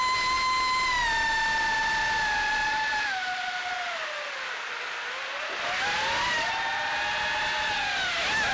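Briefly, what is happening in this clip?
Alien 5-inch FPV quadcopter's Sunnysky X2204S brushless motors with HQ 5x4x3 three-blade props whining, the pitch rising and falling with the throttle.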